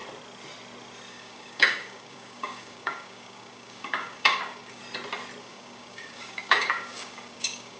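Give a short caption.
Irregular metal clinks and clacks of vice grips and a punch against a Polaris RZR XP 1000 secondary clutch as a new roller is pushed down into its slot and lined up. About ten sharp knocks are spread unevenly.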